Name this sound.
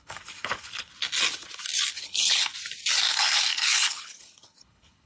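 paper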